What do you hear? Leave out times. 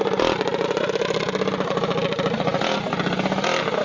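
Mini bike engine running steadily, its pitch slowly rising and falling with the throttle.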